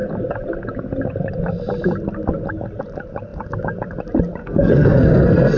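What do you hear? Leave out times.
Scuba diver breathing through a regulator underwater.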